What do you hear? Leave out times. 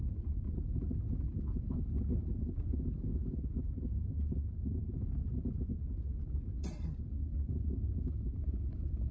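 Steady low rumble of a car driving over a rough road, heard from inside the cabin: engine and tyre noise.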